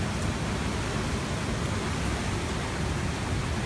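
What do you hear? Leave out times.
The flooded Tanaro river rushing steadily, fast muddy floodwater pouring over its banks and through the street in a constant, unbroken noise.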